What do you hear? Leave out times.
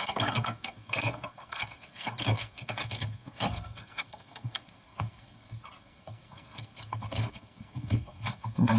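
Irregular small clicks, taps and rattles of plastic parts and wire clips as fingers work the bulbs, bulb holders and wiring inside a Mercedes W203 C-Class halogen headlamp housing.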